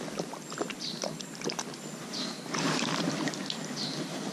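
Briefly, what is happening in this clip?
A hand splashing in shallow stream water as a small fish is released.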